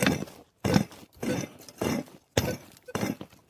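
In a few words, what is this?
digging tool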